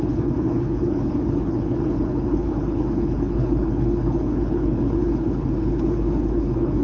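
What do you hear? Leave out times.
Steady engine and airflow noise heard inside the cabin of a Boeing 737-800 in flight.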